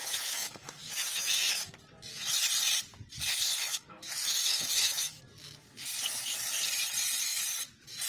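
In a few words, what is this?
spray can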